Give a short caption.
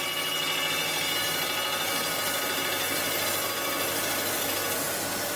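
Crankshaft grinder's abrasive wheel grinding a main journal of a 305 Chevrolet crankshaft on a roughing pass, cleaning up the journal's radius and wall.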